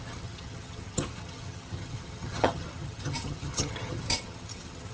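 A handful of light clicks and taps from thin laser-cut plywood pieces being fitted and pressed together by hand, the sharpest about two and a half seconds in.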